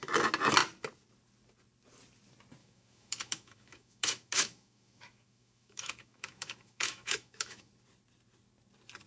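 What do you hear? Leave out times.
Greenworks 80V chainsaw's plastic side cover being set over the bar and its metal bar nuts and washers started by hand.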